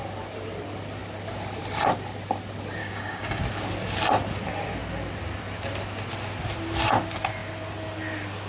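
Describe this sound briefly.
Chef's knife slicing through a red onion and knocking onto a wooden cutting board.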